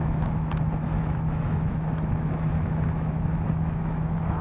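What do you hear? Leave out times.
Yamaha MT-09 SP's inline three-cylinder engine running at a steady cruising speed, one constant engine note with no revving, under wind rushing over the microphone.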